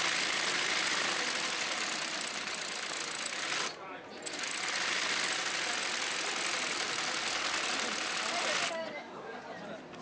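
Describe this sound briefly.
Industrial zigzag (yokofuri) sewing machine running fast and steadily while it stitches a satin-fill embroidery motif, the fabric guided by hand.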